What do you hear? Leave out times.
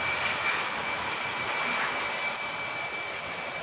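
Air blower blowing steadily to clean out the empty windshield frame: a continuous rushing hiss with a thin high whine over it.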